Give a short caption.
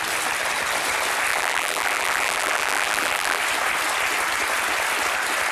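Studio audience applauding, a steady dense clapping from a large crowd.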